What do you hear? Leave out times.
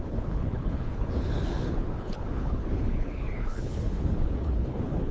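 Strong wind buffeting the microphone of a paramotor in flight through storm-force turbulence: a loud, ragged rush that swells and dips without letting up.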